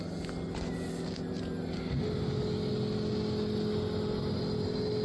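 Creality K1 Max 3D printer running its self-check and bed-leveling routine: a steady mechanical hum of its motors and fans. A higher steady tone joins about one and a half seconds in and stops shortly before the end, with a couple of faint clicks before it.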